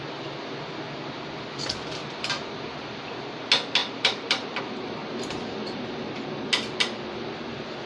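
A dozen or so sharp light clicks and taps, in clusters about two, four and seven seconds in, over a steady low hum.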